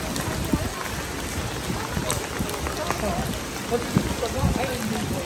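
Steady rain falling on a flooded paved walkway, with people's voices in the background during the second half.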